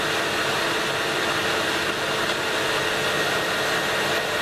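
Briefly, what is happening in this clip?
Metal lathe running steadily with a fixed whine while turning a long slender parallel-clamp screw between centres.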